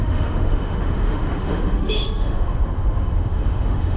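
Motorcycle on the move, a steady low rumble of engine and wind on the microphone, with a single short horn beep about two seconds in.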